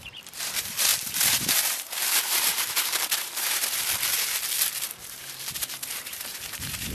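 Plastic bag of damp peat moss crinkling and rustling as it is handled and twisted shut, with a couple of soft low thumps near the end.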